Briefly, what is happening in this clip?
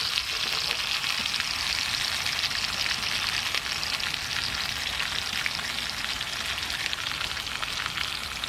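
Meat frying in a pan on a wood-burning stove: a steady sizzle with small crackles.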